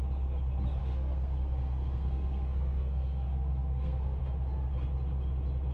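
Diesel railcar's engine running at a steady low rumble, heard inside the driver's cab as the train creeps to a stop and stands at the platform.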